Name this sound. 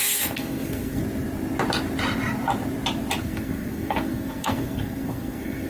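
power screwdriver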